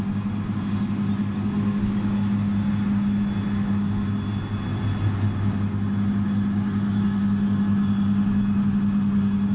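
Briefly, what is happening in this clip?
Krone BiG M 420 self-propelled mower running steadily at working speed while mowing, a loud, even engine hum.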